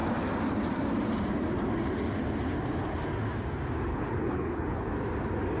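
Jet roar from a formation of Aermacchi MB-339 trainers passing overhead, the sound steady and loud with its hiss slowly dulling as the jets move away.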